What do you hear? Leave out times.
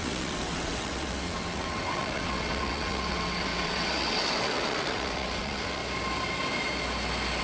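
Great Western Railway Hitachi Intercity Express Train approaching and passing through the station at speed.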